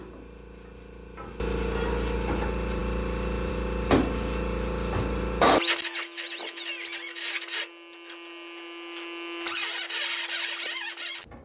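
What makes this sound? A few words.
air tool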